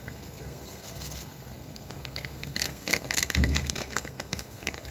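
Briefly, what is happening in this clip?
Mushrooms frying in a pan of bubbling liquid.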